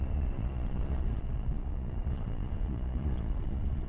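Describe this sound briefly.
Motorcycle riding at a steady speed on the open road, heard from the bike itself: steady engine and road rumble with heavy wind rush on the microphone, and a thin high whine held steady over it.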